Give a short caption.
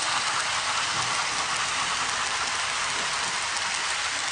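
Model steam locomotive and its passenger coaches rolling past on the track: a steady hissing rattle of wheels on the rails.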